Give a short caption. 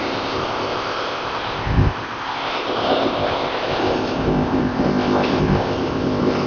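Ocean swell surging and breaking into white water against coastal rocks, swelling and easing with each wave, with wind buffeting the microphone.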